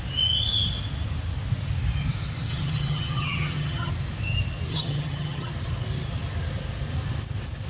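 Outdoor ambience: a few faint, short high chirps scattered through, over a low steady rumble.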